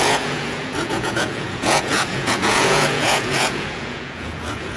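Monster truck engine revving hard, surging up and down as the truck drives and jumps.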